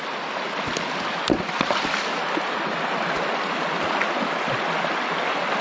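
Shallow stream running over rocks, a steady rush of water, with two sharp knocks about a second and a second in.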